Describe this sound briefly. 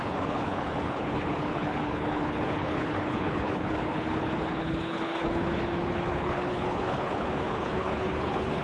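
Light aircraft's engine and propeller droning steadily in flight with heavy wind and airframe noise. The engine note rises a little and settles back.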